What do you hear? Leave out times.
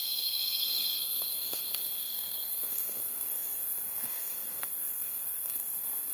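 Tropical forest insect chorus: a steady high-pitched hiss of insects.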